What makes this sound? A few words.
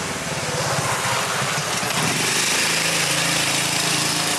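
engine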